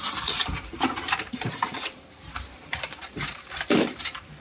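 Hands working a toy out of its cardboard and plastic packaging: irregular rustling, clicks and light knocks, with two heavier thumps near the end.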